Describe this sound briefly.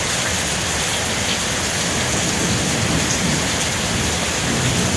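Steady rain falling on a yard and garden: a constant hiss with scattered drop ticks.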